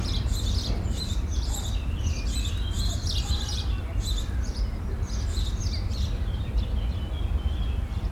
Maribor, Obrezna ulica - metalworkers
sound of a metal workshp at Obrezna ulica, hum of the city above river Drava.
(SD702 DPA4060)